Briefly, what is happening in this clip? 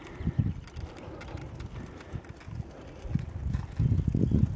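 Rumble and rattling from a camera carried on a bicycle climbing a rough asphalt road.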